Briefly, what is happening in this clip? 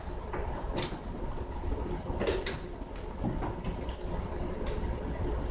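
Scattered clicks, knocks and creaks from a young puppy's feet and claws shifting and scrabbling on a hard tabletop as it rears up and settles.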